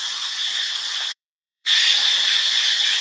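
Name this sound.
insects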